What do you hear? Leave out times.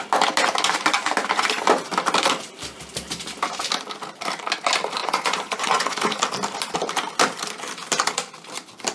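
Stiff plastic cowl panel of an Opel Vectra A, below the windscreen, being worked loose and pulled off by hand: a run of small clicks, knocks and crackles.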